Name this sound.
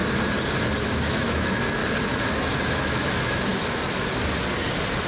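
bus engine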